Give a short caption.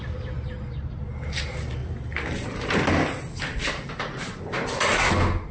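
An interior door being handled.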